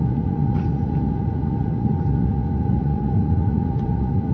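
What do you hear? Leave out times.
DJI Phantom 2 quadcopter's motors and propellers buzzing at a steady, high, unchanging pitch, picked up close by the camera mounted on the drone, with a low rushing noise underneath.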